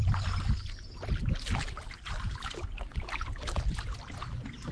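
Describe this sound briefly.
Canoe paddle strokes dipping and pulling through creek water, with splashes and water trickling off the blade, in an uneven run of many short strokes.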